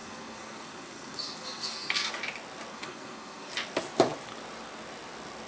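Handling noise from a ring-making mold being pressed together by hand: a brief rustle about two seconds in, then a few light clicks and a tap about four seconds in.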